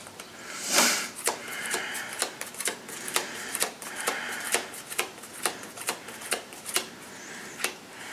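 A deck of trading cards being shuffled by hand: a run of sharp card snaps about twice a second, the loudest about half a second in.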